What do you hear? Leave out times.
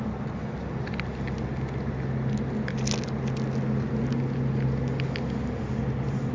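A steady, low engine rumble with a hum whose pitch lines swell and fade, and a few faint clicks over it.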